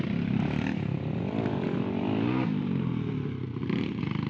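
Honda XRM underbone motorcycle's single-cylinder four-stroke engine revving on a dirt track. Its pitch rises and falls several times through the middle.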